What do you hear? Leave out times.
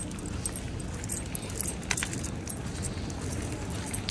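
A bunch of keys jingling lightly in a hand with each walking step, in short scattered clinks, over a steady low rumble of street traffic.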